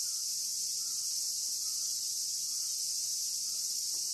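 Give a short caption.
Steady high-pitched insect chorus with no break in it. Faint short chirping calls repeat behind it.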